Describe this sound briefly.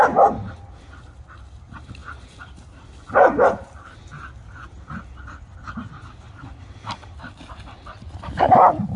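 Dogs barking during rough play.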